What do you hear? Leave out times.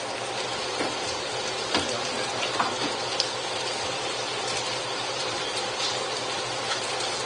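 Bacon, chorizo and onion sizzling steadily in a frying pan, with a few light knocks from handling food on a cutting board.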